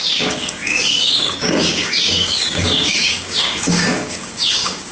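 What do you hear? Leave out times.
Eating by hand: fingers working rice and curry on steel plates, with chewing and lip smacks, an irregular patter of small wet clicks and smacks.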